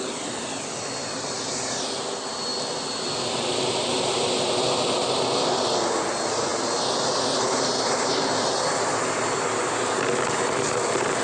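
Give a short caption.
Vacuum cleaner running, its crevice tool sucking up confetti-like debris from a shag carpet, with rattling clicks of bits going up the hose.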